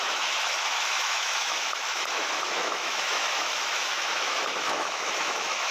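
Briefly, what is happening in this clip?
Seawater washing and rushing over shoreline rocks, a steady noise with a few sharp clicks scattered through it.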